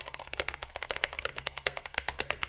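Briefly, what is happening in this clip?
Steady typing on an IQUNIX OG80 Dark Side mechanical keyboard, a dense stream of key clacks broken by a few short pauses.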